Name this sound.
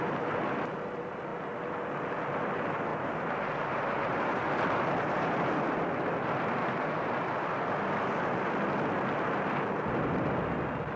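river rapids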